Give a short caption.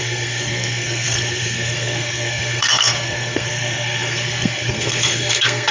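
Wooden spatula stirring a thick cream sauce in a granite-coated pot, knocking and scraping against the pot's sides with wet stirring sounds.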